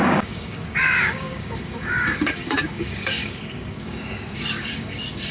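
Crows cawing several times in short arched calls, with two sharp clicks in the middle, the first the loudest sound.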